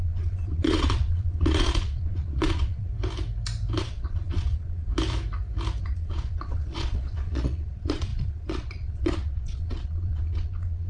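A person chewing and crunching food, a crunch roughly every two-thirds of a second, the loudest two about a second in, over a steady low hum.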